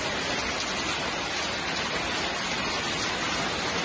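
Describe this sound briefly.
Heavy hail falling with rain.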